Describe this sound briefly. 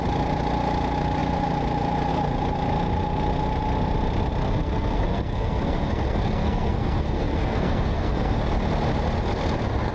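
Onboard sound of a racing go-kart's engine running continuously at speed.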